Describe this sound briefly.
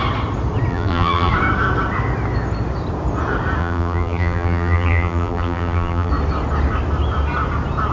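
Greylag geese honking in repeated series, with black-headed gulls, rooks and great tits calling among them.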